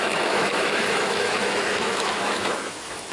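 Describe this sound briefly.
Small electric motor and wheels of an EFE Rail Class 143 Pacer model train buzzing steadily as it runs along the track, with a few faint clicks.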